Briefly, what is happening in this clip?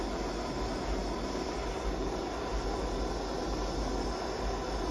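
Handheld gas soldering torch burning with a steady rushing hiss, its flame heating a small steel joint to melt solder.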